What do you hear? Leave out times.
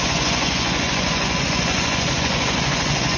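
Engine of a homemade bandsaw sawmill running steadily.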